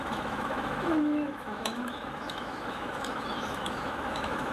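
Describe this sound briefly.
Spoons clinking against china plates and serving bowls as food is served and eaten, over a steady background noise.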